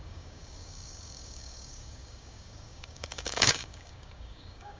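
A handheld walkie-talkie's plastic casing cracked and snapped apart by hand: a quick run of clicks, then a loud crackling crunch about three and a half seconds in. A faint high hiss comes before it.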